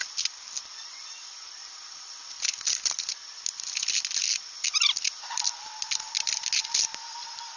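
A string of sharp metallic clicks and clinks from hand tools and bolt hardware being handled at a concrete block. They are sparse at first and come thick and fast from about two and a half seconds in.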